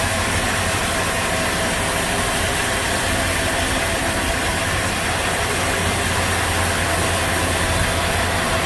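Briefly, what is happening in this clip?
Band sawmill running, its blade sawing lengthwise through a squared teak log: a steady machine drone.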